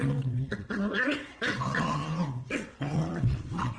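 Beagles play-fighting: a string of short play growls one after another, with a few sharper yelps mixed in.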